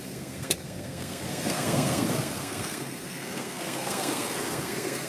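Small waves washing onto a sandy beach, rising and falling every couple of seconds, with wind on the microphone. A sharp click about half a second in and a few more near the end.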